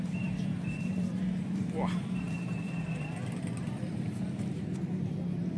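An engine running steadily with a low, even drone. Two short high steady tones sound in the first half.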